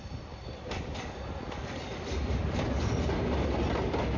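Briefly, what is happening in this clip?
Model train running past on the layout.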